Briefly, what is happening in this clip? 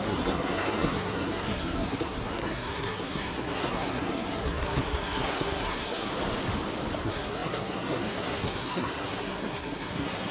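Seawater washing against the jetty rocks, with wind buffeting the microphone.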